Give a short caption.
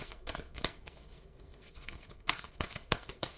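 Tarot cards being shuffled by hand: a quick, uneven run of soft clicks and slaps of card against card.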